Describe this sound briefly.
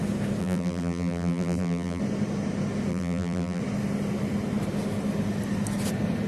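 A steady, engine-like machine hum, with a few light clicks along the way.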